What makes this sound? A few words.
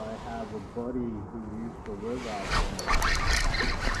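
fish splashing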